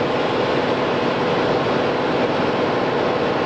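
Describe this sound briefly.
Motor boat's engine running steadily: a constant hum under an even rushing noise.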